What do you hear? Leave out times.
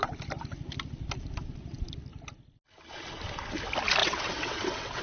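Shallow pond water splashing and sloshing irregularly as people wade through it, over a steady rumble of wind on the microphone.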